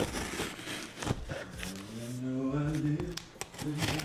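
Utility knife cutting through the packing tape of a cardboard box: a run of short, scratchy strokes in the first half, then a low voice talking over it.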